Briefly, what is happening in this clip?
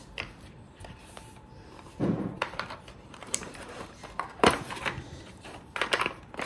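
Handling noise from a smartwatch's cardboard box and paper insert being unpacked: irregular rustling and scraping with small knocks of the box and watch.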